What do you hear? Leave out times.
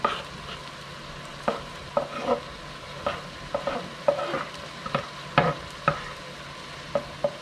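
Food frying in a pan, stirred with a utensil that knocks and scrapes against the pan.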